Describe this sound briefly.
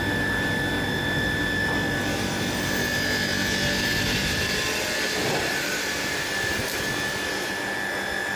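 Touchless automatic car wash machinery running: a steady high electric whine over a low hum.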